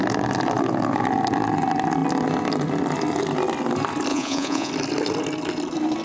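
A stream of water pouring from a spout into a plastic bucket, filling it steadily.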